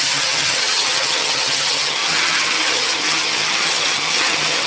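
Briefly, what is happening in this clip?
Handheld electric angle grinder with an abrasive disc grinding the curved edge of a plywood counter top to round it off.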